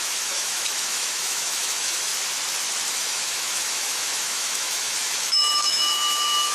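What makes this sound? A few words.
thunderstorm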